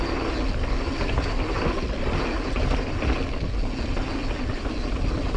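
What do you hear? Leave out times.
Mountain bike riding down a dirt trail: a steady rushing noise of wind and rolling tyres, with frequent rattles and knocks as the bike goes over bumps.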